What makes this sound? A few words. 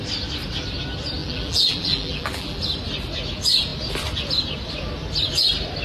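chirps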